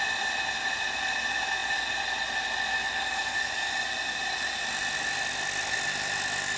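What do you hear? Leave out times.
Single-phase electric motor spinning a sandpaper disc, running with a steady high whine.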